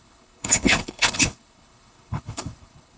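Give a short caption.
Irregular sharp clicks and knocks from a circuit board and soldering iron being handled on a workbench while a fuse is desoldered. They come in three clusters.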